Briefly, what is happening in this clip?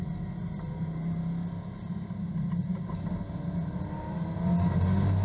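Corvette race car's V8 engine heard from inside the cockpit, easing off through a slow corner.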